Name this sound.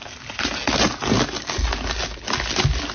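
plastic wrap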